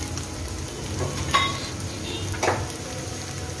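Finely chopped onions frying in oil in a kadhai, sizzling steadily. Two brief sharper sounds come through, one about one and a half seconds in and one near three seconds.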